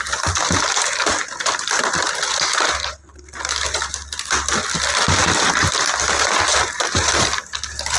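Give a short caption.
Stiff plastic weaving tape crinkling, rustling and clicking as strips are threaded and pulled through a woven tray by hand, irregular, with a few brief pauses.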